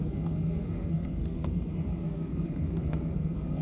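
Jet airliner heard from inside the cabin while taxiing: a steady low rumble with an even engine hum, and a few faint clicks.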